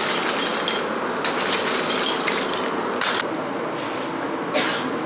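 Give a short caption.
Lumps of charcoal clinking against each other and against iron tongs as the forge fire is stirred.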